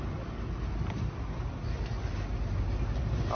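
A motor vehicle running, a steady low engine and road rumble.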